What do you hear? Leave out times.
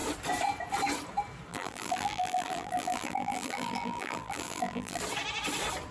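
Goats bleating, over a steady rhythm of milk squirting into a plastic bucket as a goat is milked by hand.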